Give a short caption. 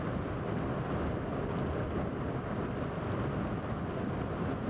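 Motorboat under way: the motor drones steadily, mixed with wind buffeting the microphone and the rush of water.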